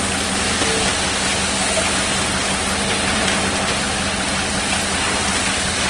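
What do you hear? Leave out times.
Concrete mixer truck running steadily with its drum turning while wet concrete slides down the discharge chute with a continuous rushing sound, and scattered short scrapes and clicks of hand tools working the concrete.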